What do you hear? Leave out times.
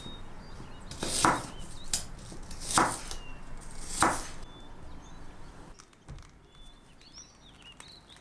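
A kitchen knife slicing through apples on a bamboo cutting board.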